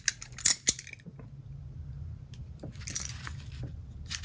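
A knife being handled and a small plastic packet being cut open with it: a few light clicks in the first second, then plastic crinkling and sharp crackles from the blade near the end.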